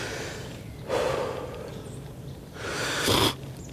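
A man breathing hard close to the microphone, winded from dragging a deer. There are several long breaths, and a short, sharp breath about three seconds in is the loudest sound.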